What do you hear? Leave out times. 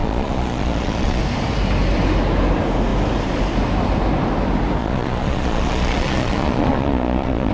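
Vehicles passing in the rain.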